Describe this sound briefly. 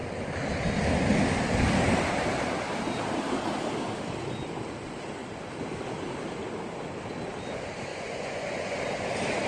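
Sea waves breaking and washing over rocks.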